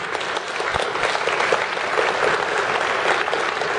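Audience applauding, many hands clapping together at once.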